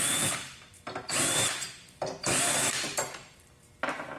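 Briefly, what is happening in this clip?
Power drill fitted with a 5/16-inch nut driver, backing sheet-metal screws out of a gas forge's steel housing.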